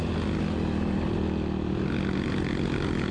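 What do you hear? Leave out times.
Kawasaki KLX 150 trail motorcycle's single-cylinder engine running steadily under way on a gravel road. Its pitch slowly rises and falls with throttle and speed.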